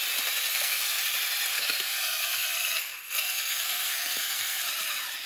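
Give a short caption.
Cordless drill spinning a spiral auger bit down into sandy soil to bore a planting hole, running steadily and churning up loose dirt.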